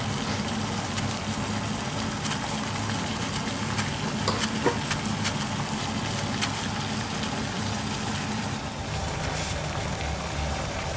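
Water at a rolling boil in titanium mugs over alcohol stoves: a steady bubbling and hissing with scattered pops, over the low rumble of the burning alcohol flames.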